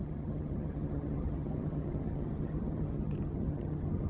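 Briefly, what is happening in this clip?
Steady low rumble of a car driving at speed, heard from inside the cabin: tyre and engine noise with no sudden events.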